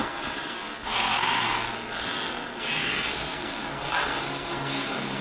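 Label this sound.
breathing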